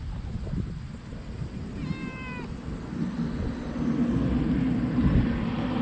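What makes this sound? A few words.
cat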